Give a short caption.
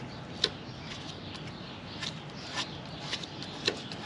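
Scattered small clicks, taps and rubbing of hand work with tools and materials.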